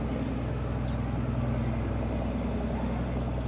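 Steady low drone of a large transport boat's engine as it cruises along the canal, an even hum with no change in pitch.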